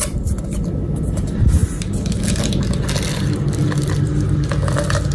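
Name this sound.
plastic seal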